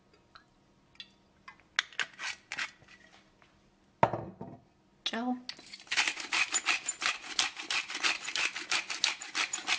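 Metal spoon stirring olive oil and herbs fast in a glass bowl, clinking and scraping on the glass at about eight strokes a second through the second half. Before it come a few scattered clinks and a single thump about four and a half seconds in.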